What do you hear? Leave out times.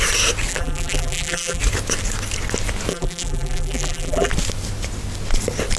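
Cat chewing a treat held in its front paws: a quick, irregular run of short chewing clicks.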